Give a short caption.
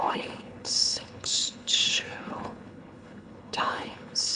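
Whispered speech in short, soft phrases, as a number is read out while it is written.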